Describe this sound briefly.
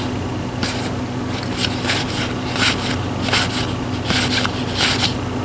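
Dragon Ball GT trading cards sliding against one another as they are flicked through by hand, one card at a time.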